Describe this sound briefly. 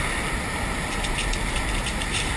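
Cannondale bicycle rolling along a paved path: a steady low rumble of tyre and wind noise on the camera.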